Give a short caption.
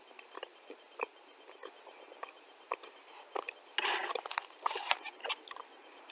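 Dry clay chunks being bitten and chewed right at the mouth.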